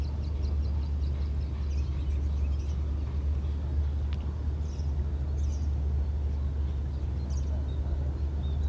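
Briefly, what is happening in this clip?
Outdoor ambience: a steady low rumble.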